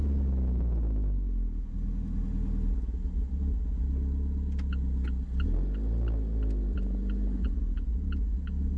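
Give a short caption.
Alfa Romeo 4C's 1.7-litre turbocharged four-cylinder, fitted with a Eurocompulsion V2 cold air intake, heard from inside the cabin: the engine note falls.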